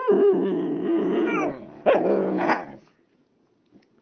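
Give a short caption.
Puppy growling and barking.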